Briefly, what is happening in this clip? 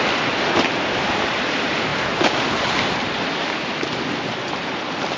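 Steady rush of ocean surf and wind on the microphone, with a few faint knocks.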